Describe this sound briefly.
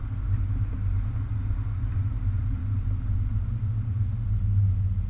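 BMW 420 convertible driving with the top down: a steady low rumble of the car and wind on the open cabin.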